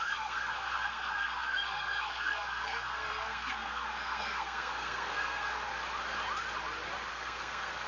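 Ambulance siren in a fast yelp, its wail sweeping up and down several times a second and fading somewhat near the end.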